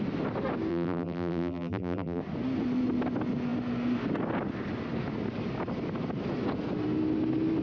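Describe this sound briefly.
Heavy wind rushing over the microphone of a moving Honda CBR150R motorcycle, with the bike's single-cylinder engine humming underneath.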